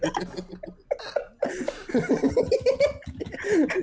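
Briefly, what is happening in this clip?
Laughter over a voice chat call, coming in runs of short, quick bursts.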